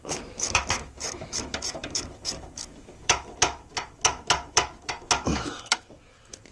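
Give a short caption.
Quarter-inch drive socket ratchet clicking in quick runs as fasteners on a motorcycle's air box are worked loose.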